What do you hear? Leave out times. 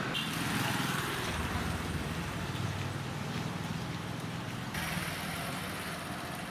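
Street ambience of light road traffic, with vehicle engines running and passing, in several takes that change abruptly at the cuts.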